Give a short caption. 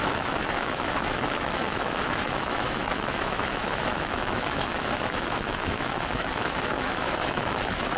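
Heavy rain falling steadily on forest foliage, an even, unbroken hiss.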